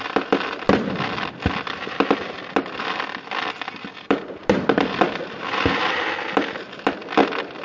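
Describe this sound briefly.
Fireworks display: a fast string of sharp bangs from bursting shells over a crackling hiss.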